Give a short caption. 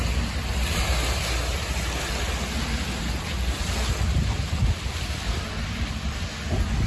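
Wind buffeting the microphone with a low, uneven rumble, over a soft wash of small lake waves on a sandy shore.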